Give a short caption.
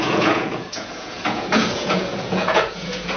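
Indistinct chatter of several people talking over one another, mixed with short knocks and clatter from wooden tables and chairs.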